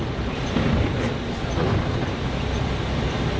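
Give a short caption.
Steady rumble of a moving motor coach heard from inside its cabin, engine and road noise together.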